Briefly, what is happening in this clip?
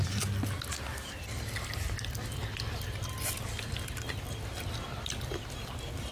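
Children chewing and smacking their lips as they eat grilled skewered food, with many sharp wet clicks over a low steady hum.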